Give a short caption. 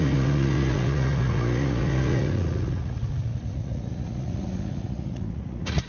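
ATV engine under load through mud, revving up and down over and over as the throttle is worked.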